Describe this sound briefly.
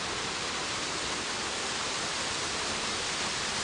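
Small waterfall pouring over a sandstone ledge into a pool, a loud steady rush of water heard close up, growing slightly louder as the microphone nears the falls.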